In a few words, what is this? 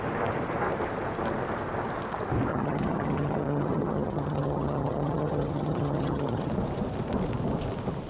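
thunderstorm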